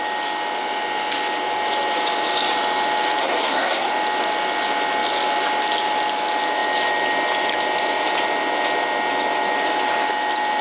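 A machine running steadily, with a constant whine in it, loud and unchanging throughout.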